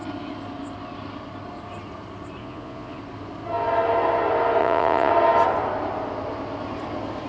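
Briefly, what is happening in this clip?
Freight locomotive air horn sounding a chord of several notes as the train approaches the grade crossing.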